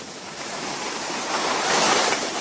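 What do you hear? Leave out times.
Skis hissing and scraping over packed snow as the skier carrying the microphone slides downhill.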